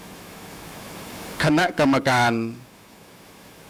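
A man speaking Thai into podium microphones, saying one word, 'committee', about one and a half seconds in. A steady hiss lies under it and grows louder before he speaks.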